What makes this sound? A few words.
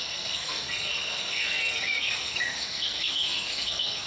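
birds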